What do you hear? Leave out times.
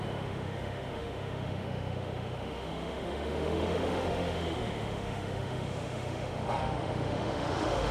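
Motorcycle engine running on the move.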